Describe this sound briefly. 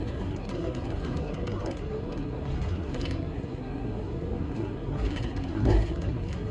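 R188 subway train running on the rails, heard from inside the car.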